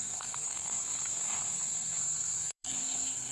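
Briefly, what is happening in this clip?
Steady, high-pitched insect chorus, with a few light clicks and knocks.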